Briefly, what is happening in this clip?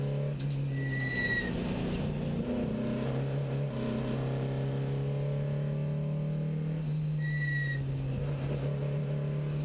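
Race engine of a 1972 Porsche 914 IMSA widebody (2270 cc), heard from inside the stripped cockpit, running hard under load.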